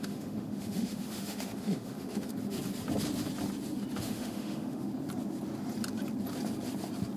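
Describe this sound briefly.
Steady low road and tyre rumble inside a moving Tesla's cabin, with scattered light scratching and rustling as a dog noses and paws at the carpeted back seat, trying to bury a pig's ear.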